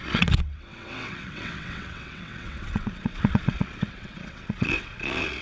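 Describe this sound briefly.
Dirt bike engine revving up and down through the gears as it races along a rough trail, with rattling and knocks from the bike over bumps.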